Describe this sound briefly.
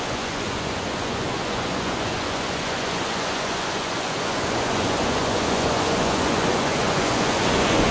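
Black Sea surf: waves breaking and washing up the beach in a continuous hiss, swelling louder with each break.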